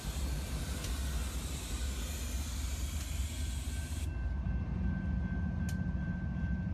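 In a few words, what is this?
freight train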